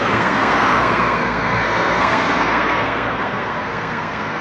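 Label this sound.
car traffic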